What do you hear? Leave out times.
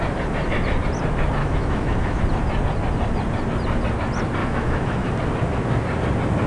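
Furka line HG 3/4 steam tank locomotive running with its train on an adhesion section, with a rapid, even rhythmic beat and wheel noise on the rails.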